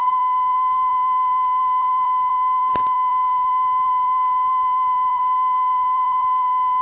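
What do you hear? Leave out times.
Steady 1,000-cycle test tone, recorded at 100% level on the right channel only, played from a calibration reel on a Sony TC-350 reel-to-reel tape deck.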